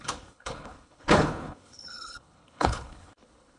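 A series of door clunks and thuds, a door being handled and shut, the loudest thud about one and a half seconds in and another near three seconds. A brief high chirp sounds between them, about two seconds in.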